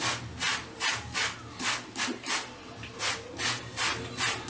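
Hand spray bottle of water misting hair, squirted over and over in short hissing sprays, about three a second.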